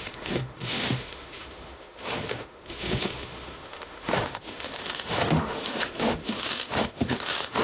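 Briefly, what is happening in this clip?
Thick green fluffy slime squeezed and kneaded by hand, giving a dense, steady run of crackling and popping as air pockets burst.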